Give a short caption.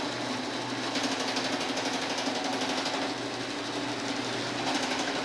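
A homemade power hammer, driven through a cut-down vehicle differential, running continuously. Its dies hammer rapidly on a sheet-metal piece being shaped into a dish, over the steady hum of the drive.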